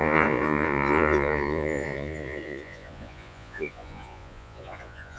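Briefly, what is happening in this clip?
Birds chirping.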